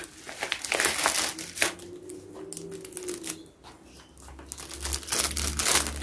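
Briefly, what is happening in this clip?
Plastic packaging being handled and torn open: a plastic mailer bag rustling.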